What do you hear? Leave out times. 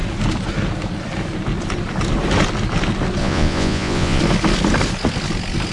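Mountain bike riding on a dirt forest trail: steady wind rush on the microphone and the rumble of tyres, with frequent irregular knocks and rattles as the bike goes over bumps.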